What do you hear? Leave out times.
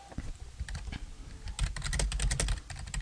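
Computer keyboard being typed on, faint, in short uneven runs of keystrokes with brief pauses.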